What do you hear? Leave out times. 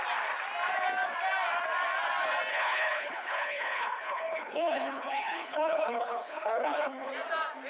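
Baseball crowd shouting and cheering from the stands.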